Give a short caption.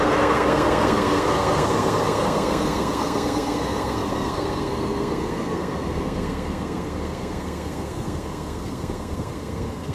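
Class 43 HST power car's diesel engine pulling a train away from the platform; its engine tone fades as the power car draws off. A rumble of Mark 3 coach wheels on the rails remains as the coaches roll past.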